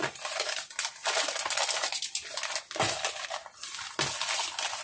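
Black plastic poly mailer crinkling and crackling as it is handled and opened, in irregular sharp bursts.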